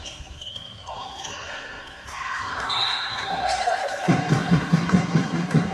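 Court shoes squeaking on the sports-hall floor in short high chirps, some sliding in pitch, echoing in the large hall. Near the end comes a quick run of thuds from running feet and the bouncing handball.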